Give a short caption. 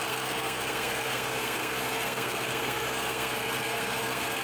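Woodworking spindle moulder (router table) running steadily while a wooden board is fed past its cutter. The motor's hum holds steady under a cutting noise that changes as the board moves through.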